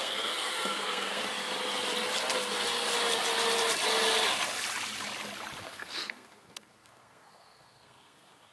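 Electric RC speedboat running fast across the water: a steady motor whine over the hiss of spray, rising a little about three and a half seconds in and fading out about five and a half seconds in.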